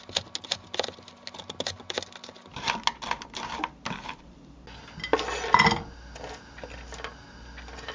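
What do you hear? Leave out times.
A chef's knife chopping king oyster mushrooms on a wooden cutting board.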